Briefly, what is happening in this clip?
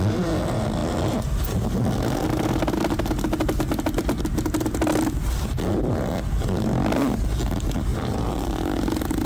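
Hand fart noise: air forced out against the hand in a long, rapid, flapping buzz that wavers in pitch, with only brief breaks.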